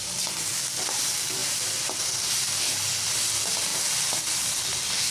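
Chopped vegetables sizzling in hot oil in a metal kadai while a flat spatula stirs them, with half a dozen sharp clicks of the spatula against the pan.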